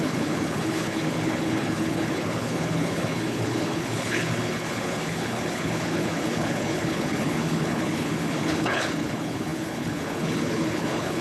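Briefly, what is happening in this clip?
A long metal ladle stirring thick meat curry in a large metal cooking pot (degh): scraping.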